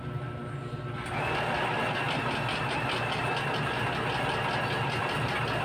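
A small electric motor in a household appliance runs steadily with a regular clatter for about five seconds, starting about a second in, then is switched off with a click at the end.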